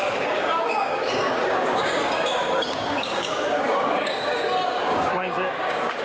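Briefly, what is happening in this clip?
Indoor basketball game: a ball bouncing on a hardwood court amid the voices of players and spectators, echoing in a large gym.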